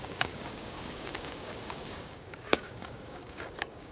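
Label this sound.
clicks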